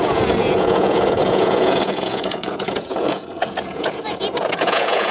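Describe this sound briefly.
Two metal-wheeled Beyblade spinning tops launched into a plastic stadium.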